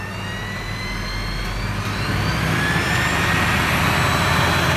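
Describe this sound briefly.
Treadmill DC permanent-magnet motor spinning up the Boxford lathe's belt drive, fed through an electric heater wired in series.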